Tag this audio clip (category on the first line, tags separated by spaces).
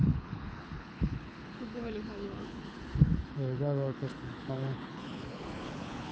Soundscapes > Urban
city driving car tyres